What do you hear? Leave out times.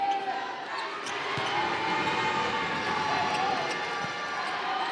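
Basketball being dribbled on a hardwood gym floor, with players' and spectators' voices calling out.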